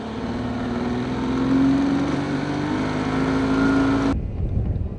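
A motorboat's engine running steadily, its hum rising slightly in pitch and then holding, with water and wind noise around it. It cuts off abruptly near the end and gives way to wind buffeting the microphone.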